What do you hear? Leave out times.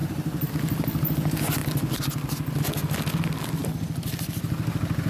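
A motorcycle engine running steadily while the bike rides along a street, heard from on the bike, with scattered knocks.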